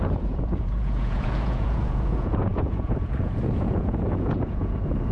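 Wind buffeting the microphone on the deck of a fishing boat under way, over the steady rush and splash of the sea along the hull.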